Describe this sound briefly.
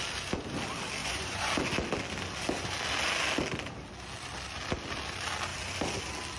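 Aerial fireworks going off.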